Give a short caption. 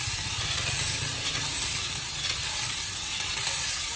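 Kutan cordless mini grass and hedge shear running with its short blade, cutting through weeds as a steady hissing noise over a low rumble.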